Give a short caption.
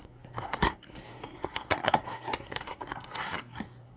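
Hands unwrapping and handling trading-card packaging: irregular crinkling and tearing of a wrapper, with light clicks and taps of cards and the cardboard box.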